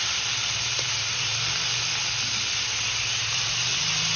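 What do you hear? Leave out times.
Pork slices sizzling on the hot metal dome of a sindat (mookata) grill pan, a steady frying hiss with a low hum underneath.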